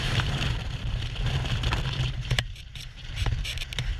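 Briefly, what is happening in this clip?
Wind rushing hard over a skydiver's helmet-camera microphone in freefall, a loud steady rumble.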